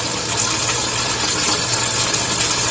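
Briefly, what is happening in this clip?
Cold water running steadily into a pot of pinto beans, filling it.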